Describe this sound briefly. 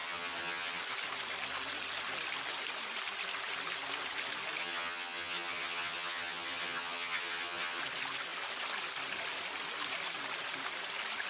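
Steady rushing noise like a flowing stream.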